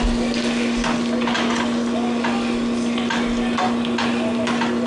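Shrimp frying in butter in a skillet, the hot fat popping and crackling in sharp, irregular ticks about once or twice a second.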